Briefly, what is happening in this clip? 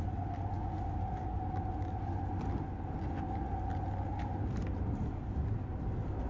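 Light rail train car in motion, heard from inside.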